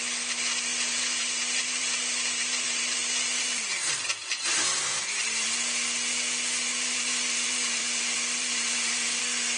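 Countertop blender with a glass jar running on a shake setting, blending milk, ice cubes and protein powder. The motor runs at a steady pitch, winds down and stops about three and a half seconds in, starts again a moment later, and winds down once more near the end.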